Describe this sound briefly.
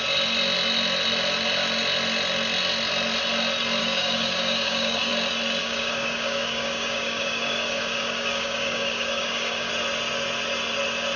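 Homemade tool grinder with a 100 mm, 180-grit diamond cup wheel running steadily, its motor giving a constant hum.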